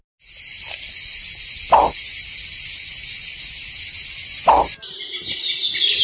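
A steady high insect drone, broken twice by a short loud animal call about three seconds apart. From about four and a half seconds in, a rapid, busy high chirping takes over.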